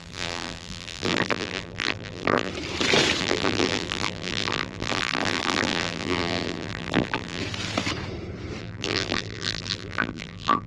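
Hands handling firewood on a pebble beach: rustling and crunching as split kindling is pulled out of a woven sack, then sharp wooden knocks as the dry sticks are stacked against each other in a stone fire ring, about half a dozen clacks near the end.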